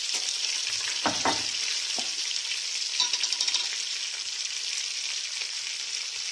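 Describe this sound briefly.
Butter melting and sizzling in a frying pan, a steady high hiss.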